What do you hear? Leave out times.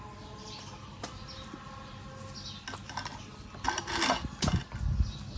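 A puppy taking and chewing sliced carrot and potato from a plate.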